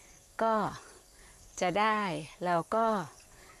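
A woman speaking in three short phrases, with insects trilling faintly and steadily in the background.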